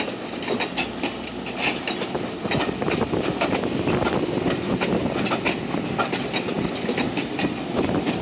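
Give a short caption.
Streamlined stainless-steel passenger cars rolling slowly past, their wheels clicking irregularly over rail joints with a steady rumble.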